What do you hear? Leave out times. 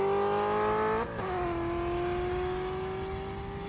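Car engine under hard acceleration, heard from inside the cabin.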